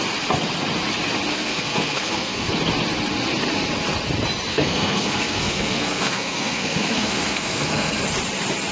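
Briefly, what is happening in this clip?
Automatic box-packing machine running: a steady hissing mechanical noise with a few sharp clicks and knocks from its moving parts.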